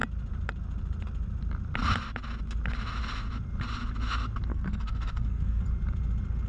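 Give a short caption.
Light single-engine aircraft's engine and propeller drone heard from inside the cockpit on final approach to landing.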